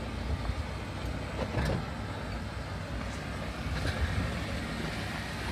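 Jeep engine running low and steady while crawling slowly over the rocky off-road trail, with two sharp knocks about two seconds apart.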